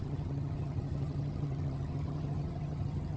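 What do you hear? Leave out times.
Engine of a small wooden passenger boat running steadily under way, a low, even drone, with water rushing along the hull.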